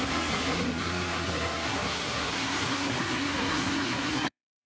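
Tuk-tuk engine running while the three-wheeler drives along a city street, with road and wind noise. The sound cuts off suddenly about four and a half seconds in.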